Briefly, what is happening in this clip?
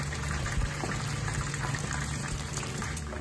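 Hot oil in a frying pan sizzling and crackling steadily around pieces of chicken wing during the first, gentler fry of a double fry.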